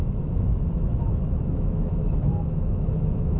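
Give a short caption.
KiHa 85 diesel railcar under way, heard from inside the passenger car: the steady rumble of its Cummins diesel engines and wheels on the rails.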